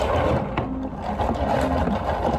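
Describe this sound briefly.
Long bar spoon stirring ice in plastic cups of iced grapefruit ade, the ice rattling and clinking against the cup walls.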